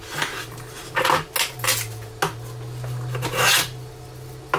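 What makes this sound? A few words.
hand plane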